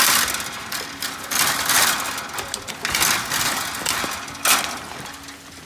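A nylon rope being untied from a wooden post and chain-link fence: a string of short scrapes and rustles as it is pulled, with the wire mesh rattling and a sharp click about four seconds in.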